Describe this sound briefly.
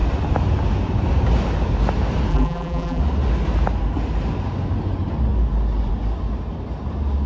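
New York City subway train, an R142-family car on the (4) line, running through the station with wheels clattering on the rails.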